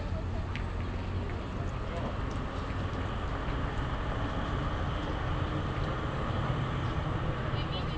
puttgarden, station
at the station, final stop, a train passing by to make a turn - people walking to the station exit
soundmap d - social ambiences and topographic field recordings
13 August 2010, ~19:00